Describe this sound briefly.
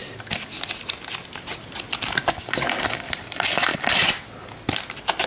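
Foil wrapper of a Panini sticker packet crinkling and being torn open by hand, in irregular bursts of crackling.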